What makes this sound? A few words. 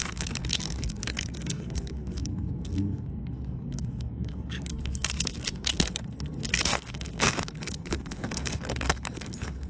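card pack wrapper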